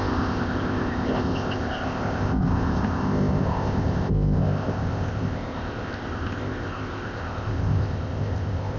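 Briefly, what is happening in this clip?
Town street ambience: motor vehicles passing in steady traffic, with a few knocks and clicks.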